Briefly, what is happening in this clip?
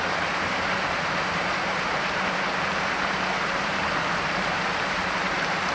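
Dense, continuous jangling of the many large bells worn by a group of kukers, merging into an even steady wash with no single strikes standing out.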